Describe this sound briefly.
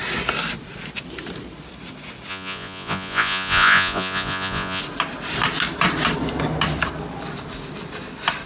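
A tissue rubbing and wiping over the enamelled metal of a vintage Reeves student's watercolour tin, in soft swishing strokes, with scattered light clicks and taps as the tin is handled.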